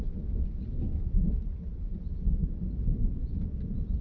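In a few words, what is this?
thunder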